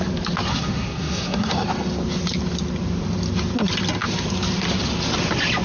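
Scattered light clicks and crackles as a red cardboard box of crispy fried chicken is handled and the chicken picked at with the fingers, over a steady low hum.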